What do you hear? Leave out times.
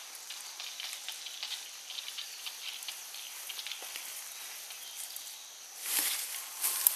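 Rustling and crackling of leafy peanut plants being pulled up by hand and shaken.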